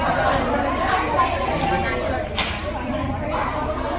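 Many girls' voices chattering at once in a large, echoing gym, with one sharp slap or clap about two and a half seconds in.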